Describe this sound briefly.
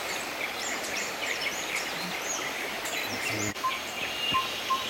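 Rainforest birdsong: one bird repeats a short run of four or five quick pips at the same pitch over and over, with other birds' chirps, whistles and fast trills around it.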